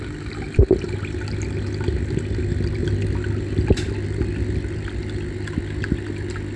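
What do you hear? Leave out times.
Aquarium filter running.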